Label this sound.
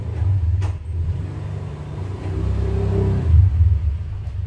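engine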